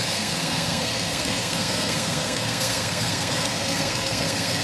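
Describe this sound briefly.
Chicken skins at a rolling boil in a large stainless-steel pot: a steady bubbling hiss.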